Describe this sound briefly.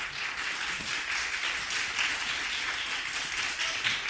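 Audience applauding.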